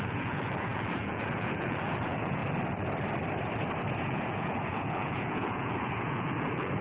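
Jet engine noise of a B-58 Hustler's four J79 turbojets at full power during the takeoff run and lift-off: a steady, even rushing sound.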